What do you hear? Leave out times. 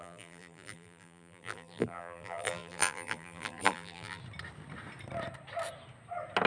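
Scattered sharp metallic clicks and clinks of hand tools and loose metal parts on the engine top as the servo and its bracket are worked loose.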